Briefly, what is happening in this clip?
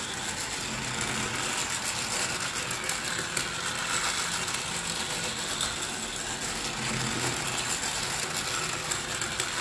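Pink plastic toy train running around its plastic track.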